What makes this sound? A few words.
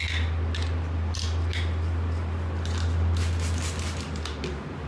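paint bottles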